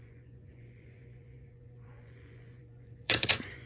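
Soft, regular breathing close to the microphone over a low steady hum, then about three and a half seconds in a short, loud crackling burst of handling noise as hands come in to the fly-tying vise.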